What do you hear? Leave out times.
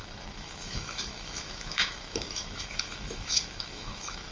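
Origami paper crinkling and crackling in the hands as it is folded and creased: scattered faint sharp clicks.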